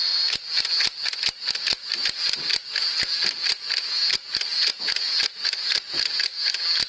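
Nerf Barricade's battery-driven flywheel motor whining steadily while the blaster is fired, with a fast run of sharp mechanical clicks from the trigger and turning cylinder, about four a second, starting about half a second in.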